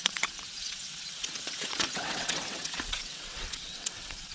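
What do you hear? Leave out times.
Sliced potatoes and onions frying in a cast iron pan over a small wood stove: a steady sizzle with scattered small pops and ticks.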